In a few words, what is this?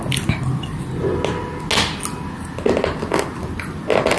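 slate pencil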